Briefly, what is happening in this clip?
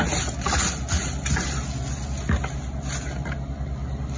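Paper envelopes and wrapped items being handled inside a cardboard box.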